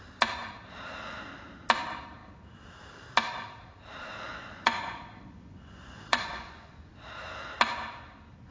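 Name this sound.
metronome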